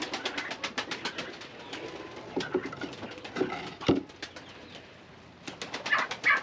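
Pigeons cooing in a coop, with fast runs of sharp taps near the start and again near the end, and one short sharp call about three and a half seconds in.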